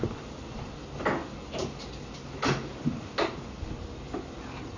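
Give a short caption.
Irregular rustling and scattered light knocks as a fabric pillow stuffed with tiny foam microbeads is squeezed and shaken over a plastic bowl, emptying beads into it.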